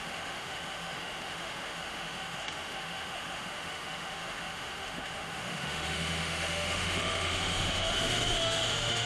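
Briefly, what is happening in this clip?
Vehicle engines idling steadily while stopped in traffic.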